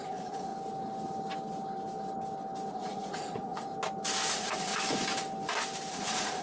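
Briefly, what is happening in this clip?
Knocks, clicks and rustling as a porcelain toilet is wiped down with paper towels by hand, over a steady hum. The sharp knocks come at irregular moments.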